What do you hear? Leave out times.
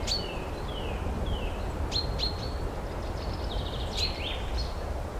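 Thrush nestlings begging in the nest.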